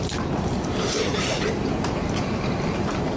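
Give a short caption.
A person chewing and biting into sauce-coated fried chicken, with irregular sharp clicks of mouth and teeth over a steady low hiss.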